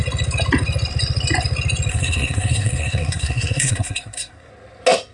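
Car engine idling with a steady low pulse, heard from inside the cabin, then cutting out about three and a half seconds in. A second later comes a single sharp knock.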